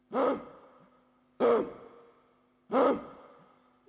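Rhythmic vocal gasps into a microphone, three sharp sighing breaths about 1.3 seconds apart, each trailing off, over a faint steady low tone.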